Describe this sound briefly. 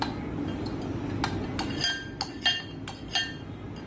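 Metal spoon clinking irregularly against a glass mixing bowl while stirring, each strike leaving a short glassy ring.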